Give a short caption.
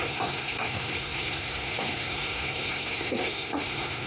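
Chopped onions sizzling in hot oil in an enamel pot, with a steady hiss. A wooden spatula stirs them, clicking and knocking against the pot now and then, more often in the first two-thirds.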